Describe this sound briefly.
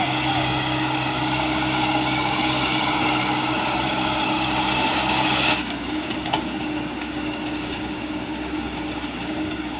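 Diesel engines of an excavator and a concrete mixer truck running steadily.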